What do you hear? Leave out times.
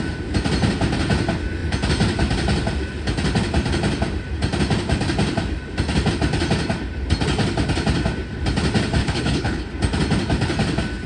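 Loaded rock hopper cars of a freight train rolling by: a continuous loud rumble of steel wheels on the rails.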